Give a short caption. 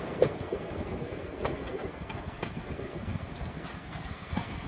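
Steam train running on rails, its wheels clattering over the rail joints, with steam hissing.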